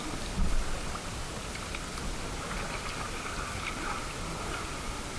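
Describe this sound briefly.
Small waves lapping and splashing against the plastic hull of a Pungo 140 kayak, with wind rumbling on the microphone. A few dull knocks stand out.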